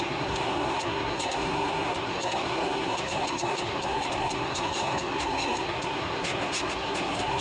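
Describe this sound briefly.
Belt grinder running with an 80-grit belt as small pieces of steel are ground against the contact wheel to take off mill scale: a steady grinding hum broken by frequent sharp ticks.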